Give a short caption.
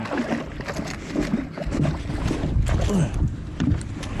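Hooked redfish thrashing and splashing at the side of the boat, with repeated knocks and bumps against the hull as it is landed.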